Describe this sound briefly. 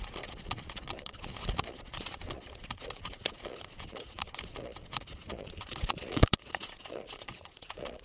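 Rapid, irregular thuds and knocks of a Labrador retriever on the move, its paws and the collar-mounted camera jostling, heard close up from the collar.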